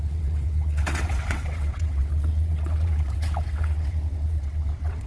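Splashing in a catfish pond as chicken intestines are thrown in and the catfish strike at them on the surface: a few sharp splashes over a steady low rumble.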